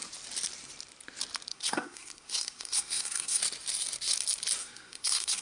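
Thin nail transfer foil crinkling and rustling as it is handled in gloved hands, in short irregular crackles with a few light ticks, busier in the second half.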